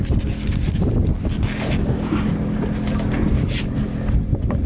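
Boat engine idling steadily, with wind buffeting the microphone in brief rushes.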